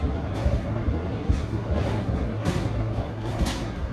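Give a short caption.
Other old stationary engines running in the hall: a steady low rumble with irregular sharp hissing puffs.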